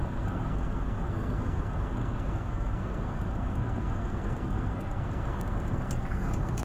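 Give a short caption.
Steady low road rumble of a car driving along a motorway, heard from inside the cabin: tyre and engine noise.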